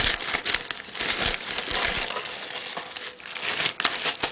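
Thin clear plastic bag crinkling and rustling as hands open and handle it, a dense run of small crackles.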